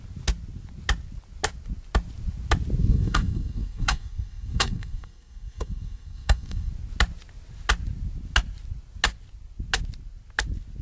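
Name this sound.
axe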